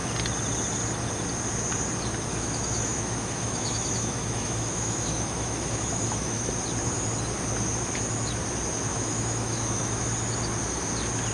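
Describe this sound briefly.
Outdoor countryside ambience of insects trilling in a steady high pulsing drone, with short bird chirps scattered throughout over a faint low hum.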